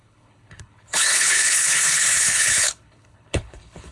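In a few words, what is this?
cordless drill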